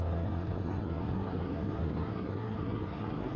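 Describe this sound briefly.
Motorhome's engine running and its tyres rolling at low speed, heard from inside the cab on a ferry's enclosed car deck.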